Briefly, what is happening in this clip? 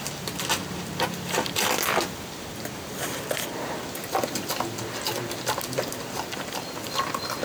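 A border collie–springer spaniel cross nosing, pawing and licking a whole egg on a concrete floor.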